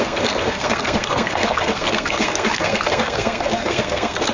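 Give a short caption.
Small motor of a miniature model diesel engine spinning up and running, driving a belt, pulley and crank that work a toy hand pump, with a fast steady clatter.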